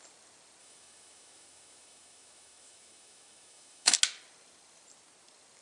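A slingshot shot: two sharp snaps in quick succession about four seconds in, with only faint hiss around them.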